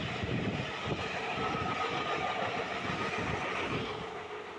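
Athens Metro Line 1 electric train passing close by: wheels rumbling and clattering over the rail joints with a faint whine, fading as the last car goes by near the end.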